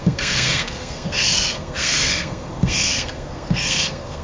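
Crayola felt-tip marker drawing straight lines on paper: about five faint strokes, each about half a second long and each starting with a light tap as the tip touches down.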